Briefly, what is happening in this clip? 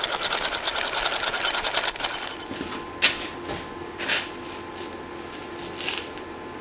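Moulding sand being sifted from a bowl-shaped sieve into a wooden casting flask.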